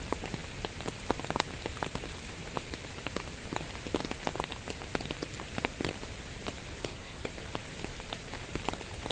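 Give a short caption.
Steady heavy rain falling, with many sharp ticks of drops landing close by.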